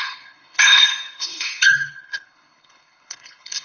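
Ice cubes dropping into a glass tumbler: three clinks about a second apart, each ringing briefly.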